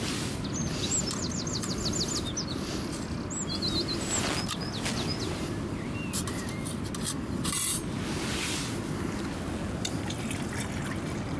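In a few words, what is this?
camping stove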